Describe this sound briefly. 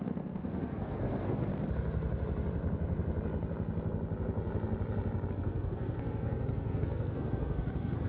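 AH-1Z Viper's M197 20mm three-barrel cannon firing short rapid bursts.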